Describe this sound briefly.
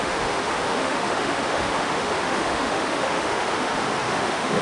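Steady rushing of the Virgin River's flowing water.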